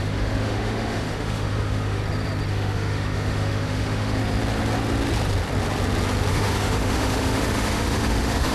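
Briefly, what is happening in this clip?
Kawasaki W650's air-cooled parallel-twin engine running steadily under way, with wind rushing over the bike-mounted camera's microphone.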